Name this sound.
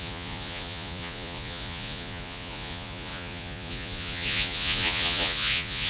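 tap water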